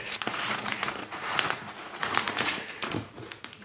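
Rustling and crinkling of a roll of shelf-lining contact paper being handled, with irregular crackles throughout.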